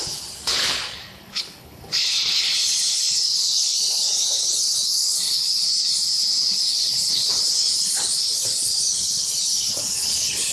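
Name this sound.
welding torch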